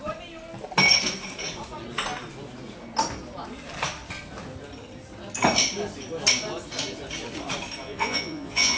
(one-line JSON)
{"title": "Chartres, France - Crowded bar", "date": "2018-12-31 15:35:00", "description": "On the last day of the year 2018, people take fun. We are here in a crowded bar. Chartres is a discreet city. People speak softly.", "latitude": "48.45", "longitude": "1.49", "altitude": "163", "timezone": "Europe/Paris"}